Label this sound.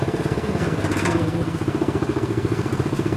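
engine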